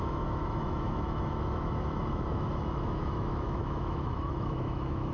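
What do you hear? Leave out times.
CFMoto CForce 600 ATV's single-cylinder engine running steadily while riding at an even speed.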